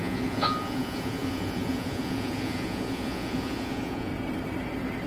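Steady hum inside a Comansa 290 tower crane's operator cab, with one low steady tone under it; a single short click about half a second in.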